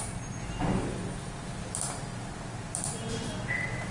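Computer mouse clicking: three sharp clicks, about a second in, about two seconds in and about three seconds in, each a quick double tick, over a faint steady hum.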